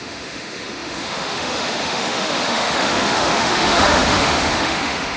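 A single rushing noise, like surf or wind, that swells up to a peak about four seconds in and then fades away.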